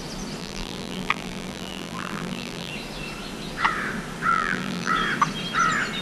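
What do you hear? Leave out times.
Wild turkey calling in short runs of four to six notes, repeated several times.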